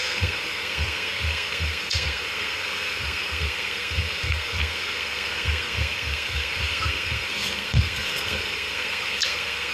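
Computer mouse being scrolled and clicked: faint, irregular soft low thumps and a few sharp clicks, the loudest about seven and a half seconds in, over a steady hiss.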